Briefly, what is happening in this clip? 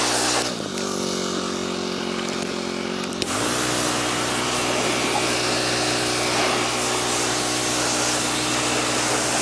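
Pressure washer running, its water spray hissing over a steady machine note.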